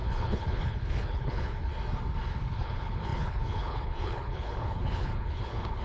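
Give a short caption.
Wind rushing over the microphone of a handlebar-mounted action camera on a road bike at about 30 mph, with road and tyre noise: a steady low roar with a thin constant whine running through it.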